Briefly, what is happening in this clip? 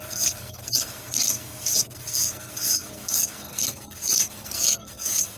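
X-Acto knife blade drawn across wet sand-topping concrete, carving strata lines.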